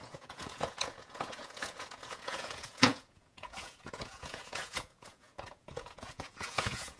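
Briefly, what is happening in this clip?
Handling of a cardboard box and its inner tray, with a clear plastic bag around the charger cable crinkling. Scattered small clicks and knocks.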